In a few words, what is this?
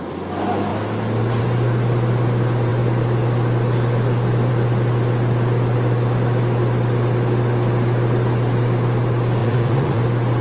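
machine motor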